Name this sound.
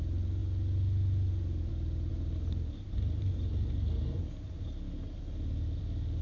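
ATV engine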